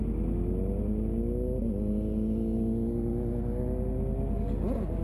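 A car accelerating hard from the intersection, its engine note climbing steadily through the revs with a short break about one and a half seconds in, heard over the low rumble of the stationary motorcycle.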